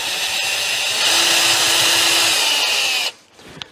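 Cordless drill boring into the broken aluminium thread of a mirror mount on a motorcycle's front brake fluid reservoir. It grows louder about a second in and stops suddenly a little after three seconds, followed by a sharp click near the end.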